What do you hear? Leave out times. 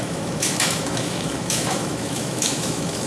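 Bicycle drivetrain turning in a repair stand as the crank is spun by hand: the chain runs with a steady whir over the 9-speed cassette.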